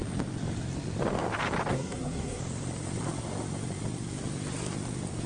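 Motorcycle engines running in a moving convoy, recorded from one of the bikes, with a steady low rumble and wind buffeting the microphone. A brief louder burst comes about a second in.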